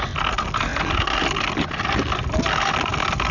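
Kick scooter rolling over pavement: wheels running with a rattling stream of clicks and knocks.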